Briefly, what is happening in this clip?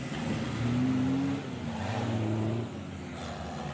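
Off-road 4x4 trial truck engines revving hard under load, the pitch rising and falling again and again as they work up a steep sand bank.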